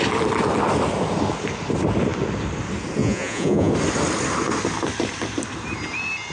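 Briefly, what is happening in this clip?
Road traffic and wind on the microphone.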